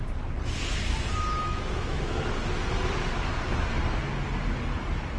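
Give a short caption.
Street traffic.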